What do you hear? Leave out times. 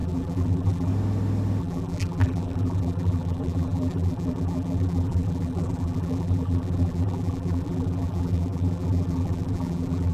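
A steady low hum.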